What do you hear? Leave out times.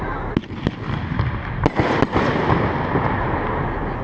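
Aerial fireworks shells launching and bursting overhead: a series of about eight sharp bangs over steady background noise.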